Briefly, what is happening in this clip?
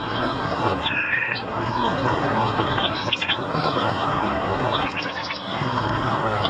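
Birds chirping and calling in short whistled notes over a steady rushing background noise.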